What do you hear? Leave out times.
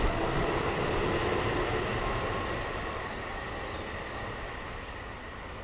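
Keihan 1000-series electric commuter train starting off beside the track.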